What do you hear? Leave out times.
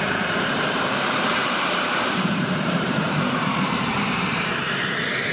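Small model-jet gas turbine (JetsMunt M210) running with a high-pitched whine over a steady rush.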